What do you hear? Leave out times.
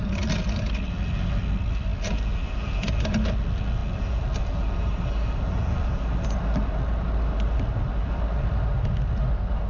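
Wind buffeting a road bike's action-camera microphone, a steady loud low rumble, mixed with the hum of tyres on asphalt as the bike picks up speed.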